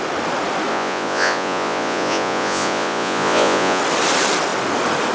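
Sea washing against the rocks below: a steady rushing hiss with a few brief louder surges.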